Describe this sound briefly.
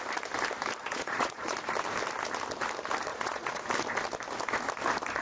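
Wedding guests applauding, a steady dense patter of many hands clapping, greeting the couple's first kiss as husband and wife.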